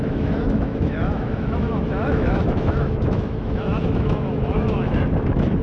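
Jet boat's 6.2-litre V8 running steadily under way, with wind buffeting the microphone.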